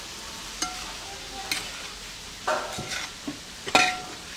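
A spatula stirring raw prawns through masala in a large metal pot, knocking and scraping against the pot about once a second, some strokes leaving a brief metallic ring, over a steady sizzle.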